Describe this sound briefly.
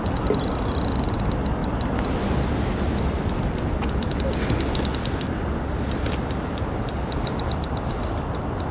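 Fishing reel clicking in runs of quick ticks while a hooked fish is played on a bent rod, over steady wind noise on the microphone.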